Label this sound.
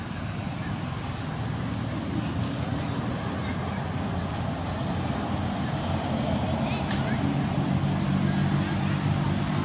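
vehicle engine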